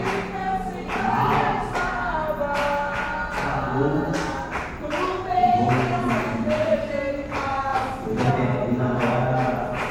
Numa esquina de Cachoeira às 18h ouve-se duas igrejas evangélicas, um pastor prega, a outra canta.
Two evangelical churches singing and praying.
Cachoeira - BA, Brazil, 29 May 2016, 18:20